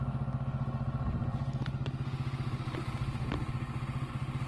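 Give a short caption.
Motorcycle engine running at a steady pitch.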